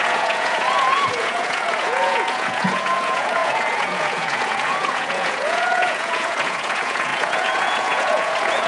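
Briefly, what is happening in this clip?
Studio audience applauding steadily, with scattered cheers and whoops from the crowd over the clapping.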